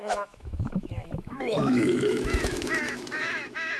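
A quick run of loud, short honking calls like geese or other farm fowl, over a low rumble that starts about half a second in.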